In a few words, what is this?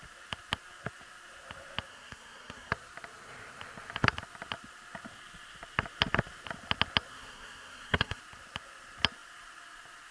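camera mount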